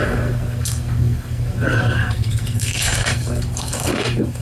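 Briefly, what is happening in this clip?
A person chewing well-done fried chicken in wheat bread.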